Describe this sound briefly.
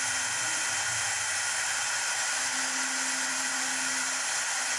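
CNC router spindle running steadily with a high whine while its engraving bit carves lettering into a wood panel. A lower hum starts and stops repeatedly underneath.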